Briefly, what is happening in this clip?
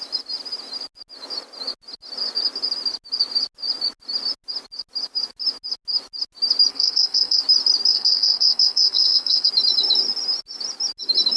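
Wild animal calls.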